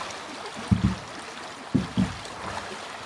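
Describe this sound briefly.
Water rushing steadily down a narrow concrete irrigation ditch, broken by irregular dull thumps, several in close pairs.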